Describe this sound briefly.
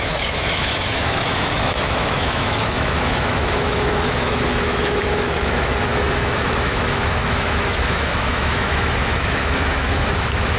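Tamiya Desert Gator 1:10 rear-drive RC buggy running on a dirt track.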